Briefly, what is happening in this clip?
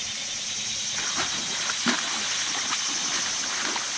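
A horse wading through shallow water, its hooves splashing and sloshing in a few separate strokes.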